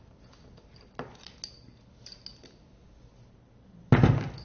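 Light metal clinks, with a faint thin ring, from an electric scooter's hub-motor wheel and its steel brake disc being handled. A heavy thump about four seconds in as the wheel is set down flat on the table.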